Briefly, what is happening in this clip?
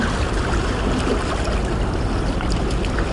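Calm sea water lapping and trickling softly.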